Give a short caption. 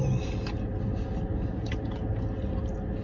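A man biting into and chewing a mouthful of flatbread sandwich inside a car cabin.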